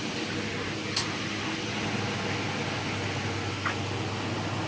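Ford F-150 pickup engine idling with a steady hum, and one sharp click about a second in.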